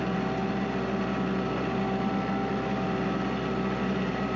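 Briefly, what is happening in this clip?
Kubota L3940 tractor's diesel engine running steadily at a constant speed.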